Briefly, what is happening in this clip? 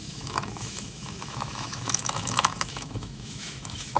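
Floral foam crushed in the hands, giving faint, irregular crackling and crunching.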